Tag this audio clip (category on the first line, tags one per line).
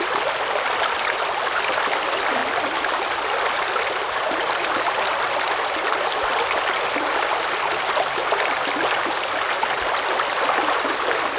Soundscapes > Nature
liquid
stream
water
flow
flowing
brook